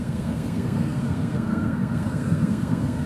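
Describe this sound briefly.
Jet-engine-powered marathon jetboat running at speed, a steady rushing rumble with a faint high whine that grows a little louder as it comes closer, mixed with heavy wind noise on the microphone.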